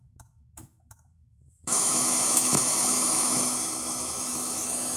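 A few light clicks of the Aiwa CSD-ES340 boombox's top controls, then about two seconds in its speakers come on with loud, steady radio static, the hiss of the tuner between stations, with a faint low hum under it.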